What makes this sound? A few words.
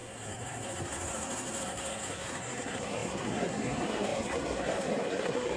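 steam train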